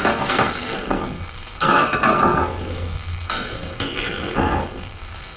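Palm-fruit fritters sizzling as they deep-fry in hot oil in a metal wok, with a steady hiss. A spatula stirs through the oil in three short bursts, near the start, about one and a half seconds in and about three and a half seconds in, turning and lifting the fritters.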